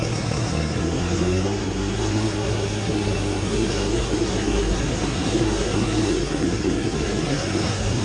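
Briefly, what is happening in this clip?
Onboard sound of a small racing engine running hard through a lap of a dirt track, its pitch rising and falling again and again as the throttle opens on the straights and eases for the turns, with wind rushing over the microphone.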